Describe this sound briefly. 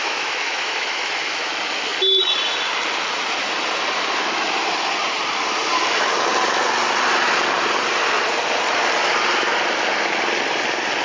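Steady rain falling, its hiss swelling and easing in waves.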